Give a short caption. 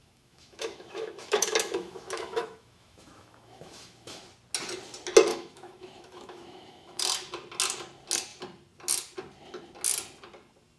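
Mounting bolts of a CNC fourth-axis rotary attachment being tightened down onto its brackets with a hand tool: short bursts of metallic clicking, a dozen or so strokes with pauses between.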